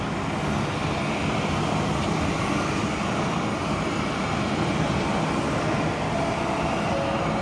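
Steady, even roar of an Airbus A320's CFM56 jet engines on final approach, with a faint thin whine coming in about five and a half seconds in.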